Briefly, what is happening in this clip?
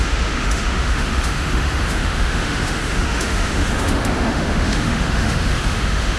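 Steady outdoor street ambience: wind rumbling on the microphone over a constant hum of traffic.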